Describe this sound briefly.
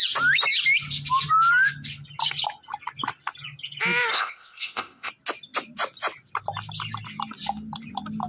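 Indian ringneck parakeet whistling and chirping.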